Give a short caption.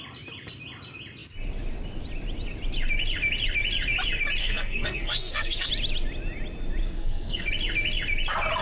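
Wild turkey gobblers gobbling several times, each gobble a short rattling burst.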